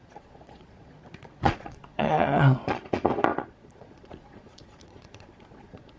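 Hands working the head off a 1/6 scale action figure: light clicks and rubbing, with a sharp click a little under one and a half seconds in. A short wordless vocal noise, the loudest sound, follows the click.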